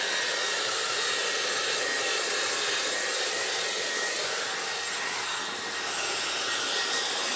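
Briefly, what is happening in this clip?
Black & Decker BV2500 corded electric leaf blower running steadily, a loud rushing air noise over a steady motor whine.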